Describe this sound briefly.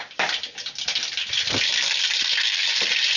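Mustard seeds spluttering and popping in hot coconut oil in a kadai.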